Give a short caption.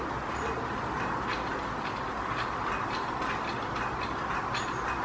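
Small birds at a fat-ball feeder, most likely long-tailed tits feeding.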